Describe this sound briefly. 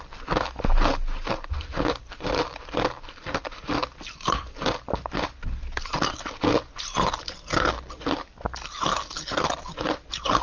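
A person biting and chewing crushed ice dusted with matcha powder and sesame seeds: a continuous run of crisp crunches.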